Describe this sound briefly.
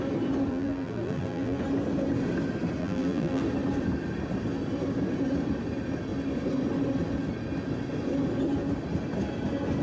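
Freight train of tank cars rolling steadily through a grade crossing: a continuous loud rumble and clatter of steel wheels on the rails.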